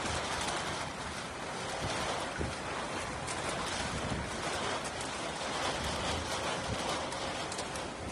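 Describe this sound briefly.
Aluminum can baler running, with its hydraulic drive working and its belt conveyor carrying scrap cans up into the press: a steady, noisy machine drone that swells a little now and then.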